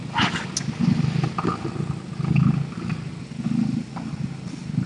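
Domestic tabby cat purring softly while being stroked, the low purr swelling and easing with each breath, about once every second and a quarter. A couple of faint rustles come in about half a second in.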